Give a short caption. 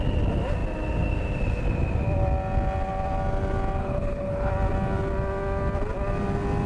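BMW S1000's inline-four engine accelerating hard through the gears.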